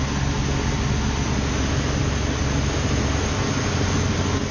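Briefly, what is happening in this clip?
Piper Pawnee tow plane's engine and propeller droning steadily, heard from inside the cockpit.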